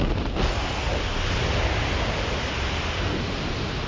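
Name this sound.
wind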